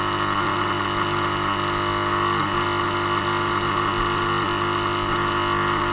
Poznan, Piatkowo district, Mateckiego street - door bell
when the door bell switch is pressed but not released, the door bell makes a wild buzz
Poznań, Poland, 6 October 2012, 16:32